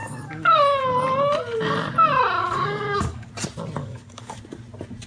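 A few-week-old blue Great Dane puppy crying out twice in long, high whines that slide slightly down in pitch while it is nipped during rough play with its littermates. Small scratches and clicks from paws on the pads run underneath, with a low thump just after the second cry.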